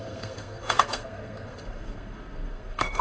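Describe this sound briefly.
Tableware being handled: a light clink.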